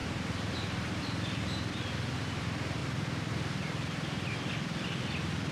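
Steady outdoor background noise with a low rumble, and faint short bird chirps, first about half a second in and again around four and a half seconds in.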